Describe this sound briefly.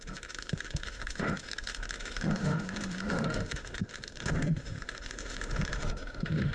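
Water noise heard underwater: a steady rush with gurgling, broken by scattered clicks and low knocks.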